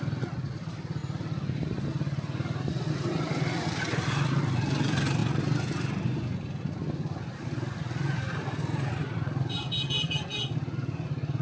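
Motorbike engine running steadily at low speed, heard from on the bike as it rides through a busy street. About nine seconds in, a rapid high-pitched beeping sounds for about a second.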